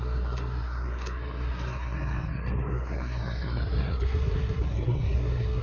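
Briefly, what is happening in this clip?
An engine running steadily, a low even hum with no revving.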